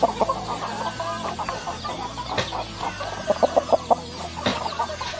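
Chickens clucking in short, repeated calls, with a quick run of louder clucks around the middle and a couple of sharp clicks, one near the middle and one near the end.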